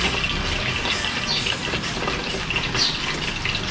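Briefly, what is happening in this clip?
Chicken nuggets deep-frying in a saucepan of hot oil: a steady sizzle with scattered crackles.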